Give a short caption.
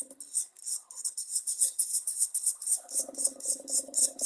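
Metal fork whisking eggs and milk in a bowl: rapid clinking and scraping of the tines against the bowl, with a couple of short pauses.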